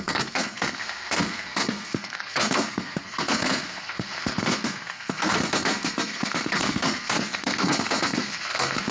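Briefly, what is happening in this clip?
Rifle fire from many shooters along a firing line.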